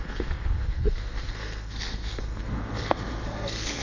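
Footsteps crunching on loose shingle, a few irregular sharp clicks and short gritty hisses, over a steady low rumble of wind on the microphone.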